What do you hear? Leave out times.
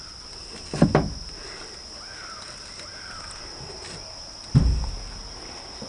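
A few knocks and thumps of the cast-aluminium Eaton M112 supercharger and lower intake manifold being handled and set against each other.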